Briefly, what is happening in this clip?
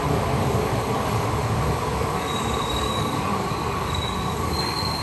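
Kyoto Subway Tozai Line train running into an underground station.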